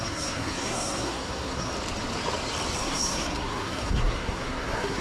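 Steady churning noise of a pond paddlewheel aerator, with a faint high-pitched tone coming and going. A brief low thump about four seconds in.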